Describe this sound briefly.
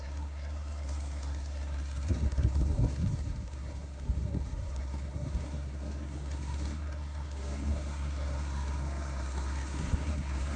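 Bulldozer's heavy diesel engine running steadily.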